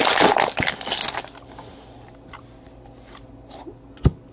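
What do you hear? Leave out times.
Trading card pack wrappers being torn open and crinkled by hand, in three bursts.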